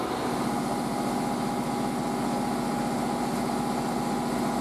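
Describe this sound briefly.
Tri-Rail diesel-electric commuter locomotive pulling into the station and stopping.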